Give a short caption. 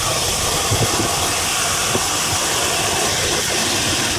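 Kitchen tap running into a plastic colander as mushrooms are rinsed by hand under the stream.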